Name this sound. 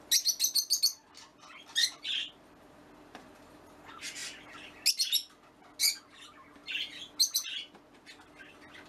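cockatiel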